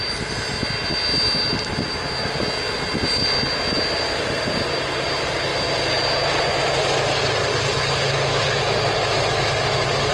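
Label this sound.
freight train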